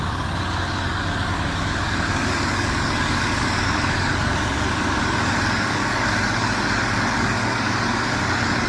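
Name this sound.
paving machine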